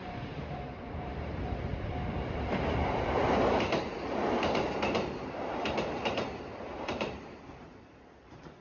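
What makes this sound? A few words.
train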